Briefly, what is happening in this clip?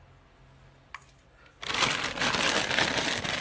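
A plastic scoop digging into a sack of wood pellets, the pellets rustling and clicking.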